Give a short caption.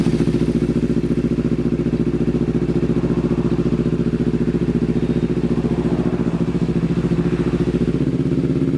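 Honda CBR250RR's parallel-twin engine through an aftermarket Proliner exhaust, revved on the stand. It idles.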